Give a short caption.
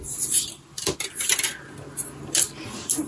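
Beading wire being threaded through small beads and pulled tight.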